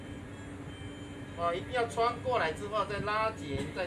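Mostly speech: a voice talking through the second half, over a steady low hum from the tour boat.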